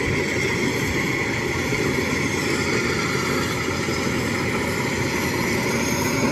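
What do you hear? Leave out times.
Rice combine harvesters.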